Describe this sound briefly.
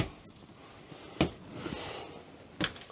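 Heavy curtain fabric rustling as it is handled and pulled, with about four light clicks or knocks spread through.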